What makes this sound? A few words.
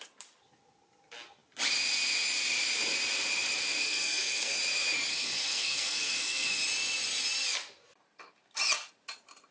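drill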